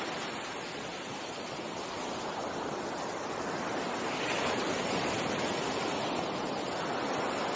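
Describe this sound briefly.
Ocean surf.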